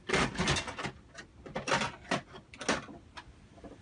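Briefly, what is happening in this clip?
Handling noise.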